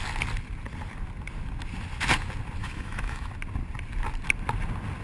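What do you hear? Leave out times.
Skis running through deep fresh powder snow: a steady whooshing hiss over the low rumble of wind on a helmet-mounted camera's microphone. A few sharp clicks and knocks break through.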